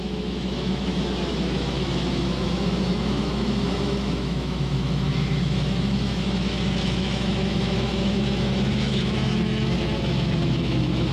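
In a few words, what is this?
race car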